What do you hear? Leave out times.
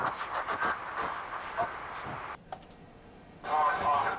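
Cockpit voice recorder playback of crew speech under heavy hiss.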